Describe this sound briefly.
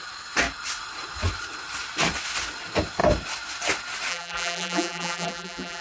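Kitchen handling sounds of making roti: a wooden rolling pin knocking on a wooden board and the flatbread being laid and pressed in a dry frying pan.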